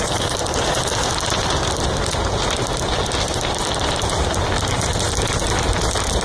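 Footsteps on dry leaves and dirt along a woodland trail, heard as a steady crackly rustle with the handled phone's own rubbing noise, and one sharp click near the end.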